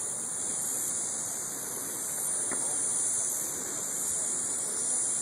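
Insects buzzing in a high-pitched, steady chorus that swells and fades every second or two, with a faint click about two and a half seconds in.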